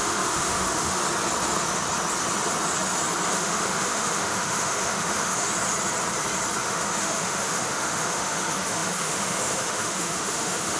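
Steady, even mechanical rushing noise with a low hum, holding level with no change.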